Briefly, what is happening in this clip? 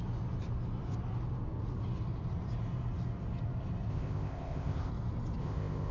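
Steady low rumble of a car driving at highway speed, about 105 km/h, heard from inside the cabin: tyre, road and engine noise.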